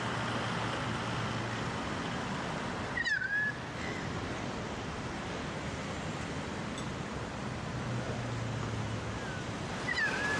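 Steady outdoor rushing noise with a low hum at times. A bird's short, loud call bends up and then down twice, about two and a half seconds in and again near the end.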